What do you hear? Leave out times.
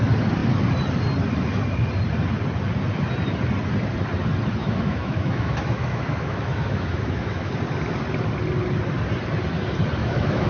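Street traffic.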